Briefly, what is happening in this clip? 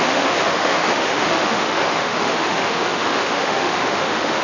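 Mountain stream rushing and splashing over rocks.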